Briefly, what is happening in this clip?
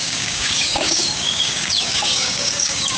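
Small birds chirping, short falling chirps repeating throughout, over light rustling and a few soft clicks from hands sorting leafy greens in a bamboo basket.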